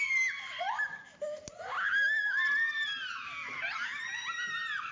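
Young girls screaming in a string of long, high-pitched shrieks, mixed with laughter.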